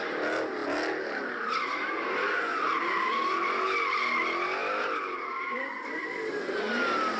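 Car doing donuts: tires squealing without a break, the pitch wavering as it spins, over the engine revving hard.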